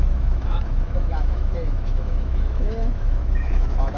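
Steady low rumble of a car heard from inside its cabin, with faint voices in the background.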